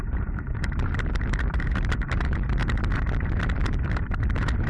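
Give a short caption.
Loud, continuous rumble and rattle of a mountain bike riding down a dirt and stony trail, heard from a camera mounted on the bike: tyres on the ground, wind on the microphone and a constant clatter of small knocks over the bumps.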